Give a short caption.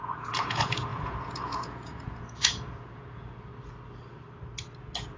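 Scattered light metallic clicks and taps of steel bolts being handled and threaded in by hand into the lower cover (oil pan) of a Sea-Doo Spark engine, to seat the cover on its new gasket.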